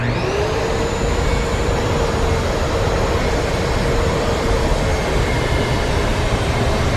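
Skil corded circular saw starting up with a quick rising whine, then running steadily as it cuts an angle through a 1x12 board.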